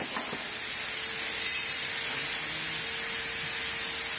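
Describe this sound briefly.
Steady workshop machine noise: a constant hiss with a high whine and a low hum, unchanging throughout.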